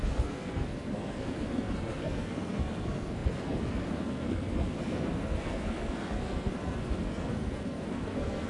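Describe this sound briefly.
Sea water washing around a sailing boat, with wind buffeting the microphone: a steady deep rush that swells and eases irregularly.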